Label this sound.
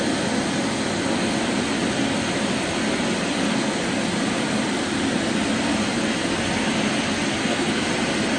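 gas torch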